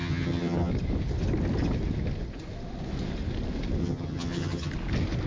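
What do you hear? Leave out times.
Mountain bike riding fast down a dry dirt singletrack: wind rushing over the action camera's microphone, tyres rolling on dirt, and the bike rattling and knocking over bumps.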